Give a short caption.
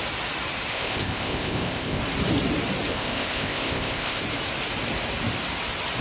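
Heavy rain falling steadily.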